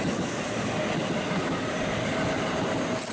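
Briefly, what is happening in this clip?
Electric commuter train running past on the JR Kyoto Line, a steady loud rumble of wheels on rail.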